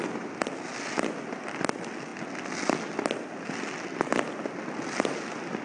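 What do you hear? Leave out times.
Many fireworks going off at once: a dense, irregular run of sharp bangs over continuous crackling.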